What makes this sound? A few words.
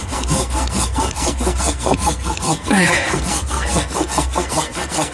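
hand saw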